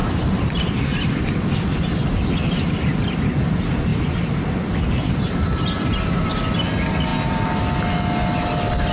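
Steady low rumble of wind buffeting the microphone, with a few faint thin steady tones coming and going.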